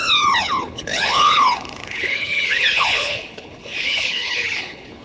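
Dolphin whistling: four high calls, each about a second long, sliding up and down in pitch.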